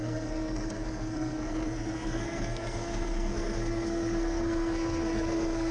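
A Heng Long 1:16 Challenger 2 RC tank driving and turning: a steady, engine-like drone with one constant tone and a low hum throughout.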